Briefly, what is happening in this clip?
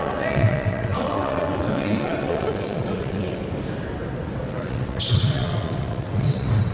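Basketball game sounds in a large, echoing gym: a ball bouncing on the hardwood floor, sneakers squeaking in short sharp bursts now and then, and players calling out to one another.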